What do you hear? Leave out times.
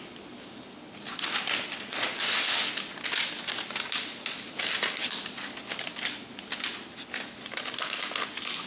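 Magazine paper crinkling and rustling in irregular crackles as the sheet is handled, pressed onto and peeled off wet spray paint.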